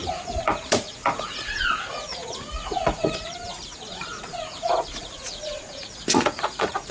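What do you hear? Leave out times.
Hand woodcarving.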